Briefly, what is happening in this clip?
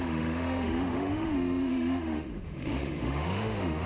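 Motocross dirt bike engine running hard under the rider, its pitch rising and falling over and over as the throttle is opened and closed around the track.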